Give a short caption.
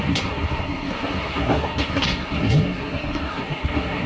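Wooden pencils being set down one by one on a wooden tabletop: irregular light clicks and knocks over a steady background hum.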